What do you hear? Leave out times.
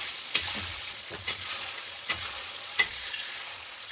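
Crawfish, chillies and cucumber stir-frying in a wok: a steady sizzle with a metal spatula repeatedly knocking and scraping against the pan.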